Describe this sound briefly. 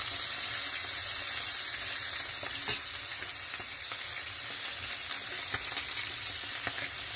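Chicken leg quarters sizzling steadily in hot oil in a skillet, with a fork scraping against the pan as the pieces are turned.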